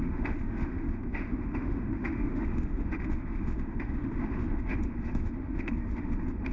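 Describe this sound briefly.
Bicycle tyres rolling over a sandy dirt trail, heard from a handlebar-mounted GoPro: a steady low rumble with frequent small rattles and clicks as the bike jolts over the ground.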